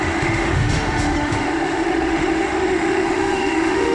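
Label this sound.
RC truck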